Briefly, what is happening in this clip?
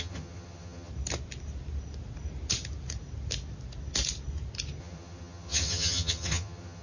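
Aluminum parts of a PillBug fidget spinner clicking and scraping as they are worked apart by hand.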